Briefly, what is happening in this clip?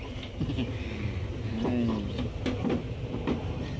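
Irregular hammer blows on a metal tool against aluminium airframe structure, knocking a corroded stringer loose, over a steady low background hum.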